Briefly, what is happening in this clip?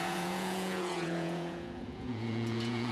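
Rally cars passing one after another at speed, their engines revving hard, the pitch rising and dropping again and again through gear changes and lifts.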